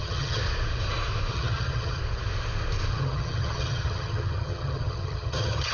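Steady low rumble under an even hiss of background noise, with a few faint brief noises and a louder rushing burst near the end.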